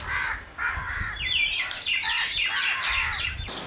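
Birds calling outdoors: a run of short, repeated calls, joined by higher, quicker chirps after about a second and a half.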